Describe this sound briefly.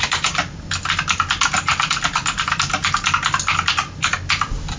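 Computer keyboard typing in fast runs of keystrokes, with a few brief pauses.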